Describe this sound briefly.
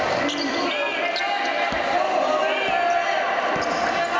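Basketball being played on a hardwood court in an echoing sports hall. The ball bounces as it is dribbled, and basketball shoes squeak in many short, high chirps. Voices from players and spectators run underneath.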